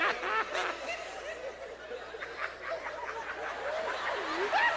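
Many people in a large audience laughing uncontrollably at once: overlapping bursts of laughter and high whoops, growing louder near the end.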